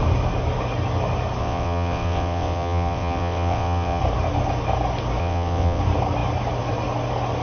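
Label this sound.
washing machine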